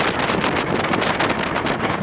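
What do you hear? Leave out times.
Two Shvetsov ASh-82T radial piston engines of an Ilyushin Il-14 running together on the ground, a steady loud drone.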